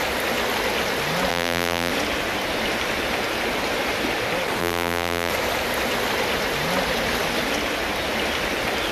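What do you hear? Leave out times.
Water of a mountain river and waterfall flowing in a steady, even rush.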